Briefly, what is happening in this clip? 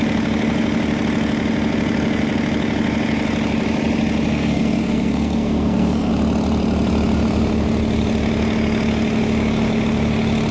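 Engine of a large Industrial Brownhoist crane running steadily at constant speed while the crane is moved, a strong even hum with fast regular firing pulses underneath.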